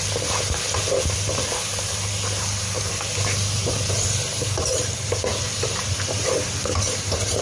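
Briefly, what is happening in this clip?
Pork bones and garlic sizzling in oil in a metal pot while a metal ladle stirs them, its scrapes and knocks on the pot clicking irregularly over the steady hiss.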